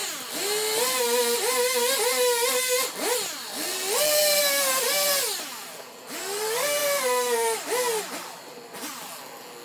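Stihl two-stroke chainsaw cutting into a log for a carving, revved to full throttle in repeated bursts, its pitch falling away between cuts. For the last two seconds it idles more quietly.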